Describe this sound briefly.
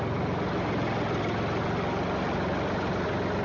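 An engine running steadily and loudly.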